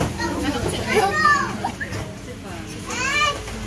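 Children's high-pitched voices calling out twice, each call rising and falling in pitch, over background chatter.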